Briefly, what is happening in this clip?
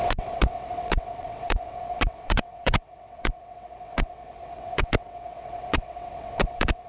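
Cockpit intercom audio of a de Havilland Tiger Moth in a gentle descent with the engine throttled back slightly: a steady hum with one held tone that swells and dips slowly. It is broken all through by many loud, irregular clicks of electrical interference.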